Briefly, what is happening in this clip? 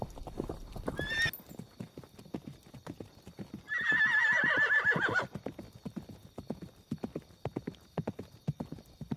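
Horse hooves clip-clopping in a quick, continuous stream of hoofbeats.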